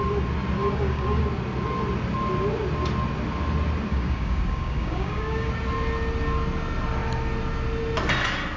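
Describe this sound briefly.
CAT/Mitsubishi FBC18N electric forklift: the motor whine wavers as the truck maneuvers.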